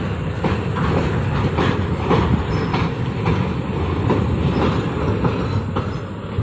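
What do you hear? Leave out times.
Container freight train of flat wagons rolling past at close range: a steady rumble of steel wheels on rail, with a dense run of clicks and knocks as the wheels cross the rail joints.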